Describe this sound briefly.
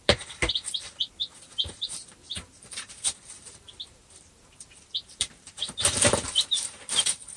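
Baby chicks pecking and scratching in pine wood shavings: runs of quick sharp pecking taps and several louder rustling bursts as they shuffle through the bedding, with short soft peeps now and then.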